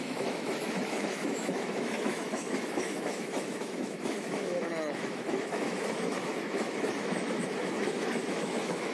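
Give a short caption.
Amaravati Express passenger train running through a rock tunnel, heard from the carriage: a loud, steady running noise of wheels and carriages on the track, closed in by the tunnel walls.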